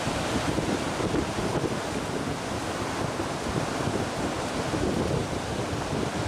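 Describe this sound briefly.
Steady rush of sea water and surf washing over a shallow rocky reef, with wind buffeting the microphone.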